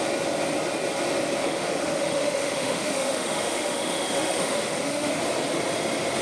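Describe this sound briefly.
Turboprop engines of a Transall C-160 military transport plane running, heard inside the cargo hold: very loud, steady noise with a steady tone through it.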